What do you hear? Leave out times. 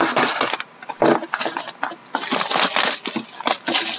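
Trading card box and pack wrappers being torn open and handled: repeated bursts of rustling and tearing.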